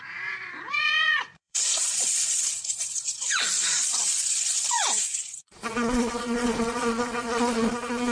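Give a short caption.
A run of different animal calls, one clip after another.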